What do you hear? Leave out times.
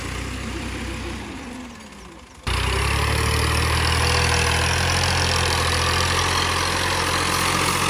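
Tractor engine running, with a wavering whine above its steady hum.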